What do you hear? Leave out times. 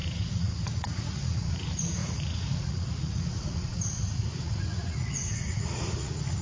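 Outdoor insect ambience: a steady high drone with a short high chirp repeating at a steady pace over a low steady rumble.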